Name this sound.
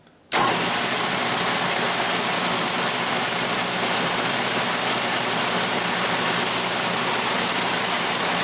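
lathe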